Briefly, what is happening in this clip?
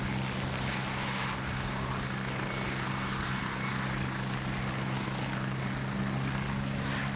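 Military turbine helicopter running close by, a steady rotor and engine drone with a high turbine whine.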